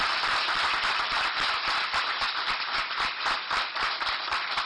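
Audience applauding: a dense, loud patter of many hands clapping, with single sharp claps standing out.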